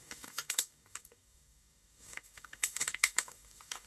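Crinkling of a plastic antistatic bag around a graphics card as it is squeezed and handled, in two bursts of quick sharp crackles, the second starting a little after two seconds in.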